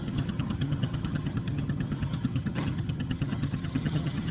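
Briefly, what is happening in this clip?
Engines of a group of cruiser motorcycles running loud, with a low pulsing rumble as the bikes pull away and ride one after another.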